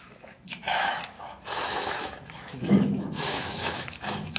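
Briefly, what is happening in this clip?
A person slurping beef noodles in soup, noisy sucking bursts again and again, with chewing in the quieter stretches between.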